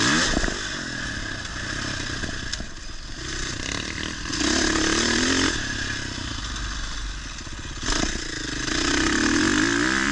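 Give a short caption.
Motocross dirt bike engine revving hard and backing off over and over.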